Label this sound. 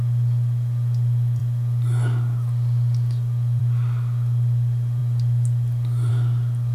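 electrical hum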